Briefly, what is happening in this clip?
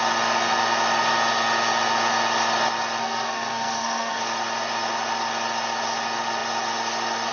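Sandblast gun in a blast cabinet blasting rust off an axe head: a steady hiss of compressed air and abrasive over a steady hum with a few held tones. The level drops and rises slightly a few times.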